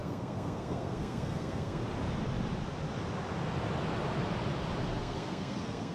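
Sea surf breaking and washing up a sandy beach: a steady rush of surf noise that swells toward the middle and eases off near the end.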